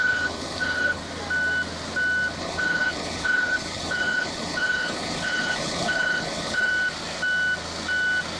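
Reversing alarm of a single-drum road roller backing up: a high-pitched beep repeating at an even pace over the steady low running of the roller's diesel engine.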